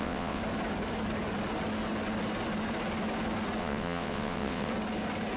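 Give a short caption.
Coastguard helicopter hovering close overhead during a winching drill: loud, steady rotor and turbine noise with a constant low hum.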